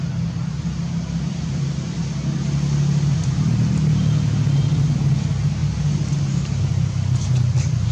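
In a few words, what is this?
rumble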